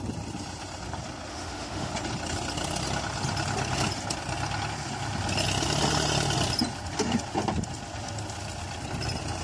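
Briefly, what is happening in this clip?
Belarus MTZ-50 tractor's four-cylinder diesel engine running steadily while its front loader works.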